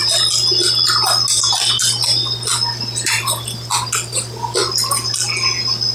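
Soft, close eating sounds: scattered wet clicks and squelches as fingers mix water-soaked rice (pani bhat) in a steel plate, along with chewing of a mouthful.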